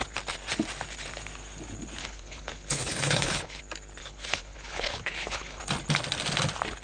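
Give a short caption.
Primex high-speed single-needle industrial sewing machine stitching bag fabric in about eight short bursts, each a fast rattle with a high whine over it.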